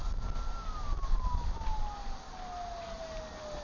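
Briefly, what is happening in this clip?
Wind buffeting the microphone in gusts.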